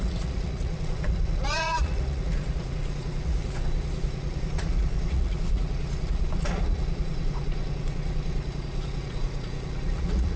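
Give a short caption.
Lambs bleating, three separate calls with the last the longest and loudest, over a steady low hum.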